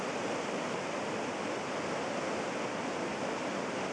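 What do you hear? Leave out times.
Whitewater of a mountain river rushing over granite ledges and small falls: a steady, loud rush of water.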